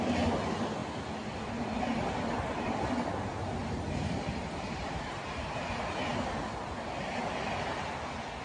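Passenger coaches of an express train running past at full speed. There is a loud, steady rumble of wheels on rail that swells and falls in repeated beats as the bogies go by. It is loudest about half a second in and eases off near the end.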